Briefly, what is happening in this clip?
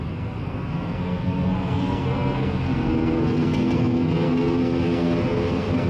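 A steady low engine hum with pitched lines.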